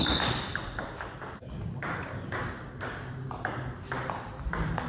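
Table tennis rally: the ball clicking sharply off the rackets and the table in an irregular series of hits and bounces, with a brief high squeak about a quarter second in.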